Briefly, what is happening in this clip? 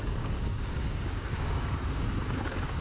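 Wind rushing over the camera microphone of a mountain bike riding down a rocky dirt trail, with a heavy rumble and many short knocks and rattles from the bike jolting over bumps.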